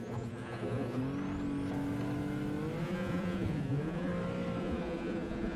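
Snowmobile engine running on the trail, its pitch stepping up about a second in, dipping briefly near the middle as the throttle eases, then climbing again.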